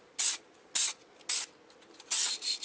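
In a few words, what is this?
spray paint can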